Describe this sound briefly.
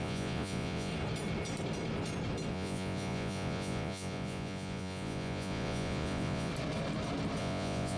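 EMD diesel switcher (SW1500) and GP38-2 road locomotive running as they pass close by at low speed, engine drone with wheel noise and clicking over the rails.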